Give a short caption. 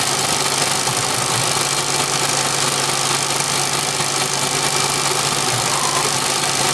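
Small CNC lathe spindle motor running steadily at speed with a constant whine.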